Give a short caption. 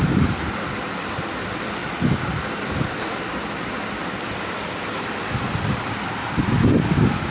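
Steady background hiss with irregular low bumps and rumbles on the microphone, the handling noise of a hand-held phone being moved about.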